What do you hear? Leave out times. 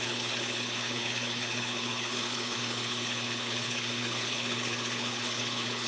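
Metal lathe running steadily with its chuck spinning, a constant low motor hum under the machine's mechanical noise.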